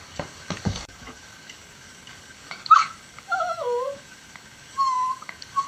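Yorkshire terrier whining: a sharp yelp about halfway through, then three high whines, two of them sliding down in pitch. A few soft knocks come before the yelp.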